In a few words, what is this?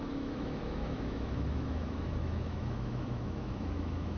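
computer fan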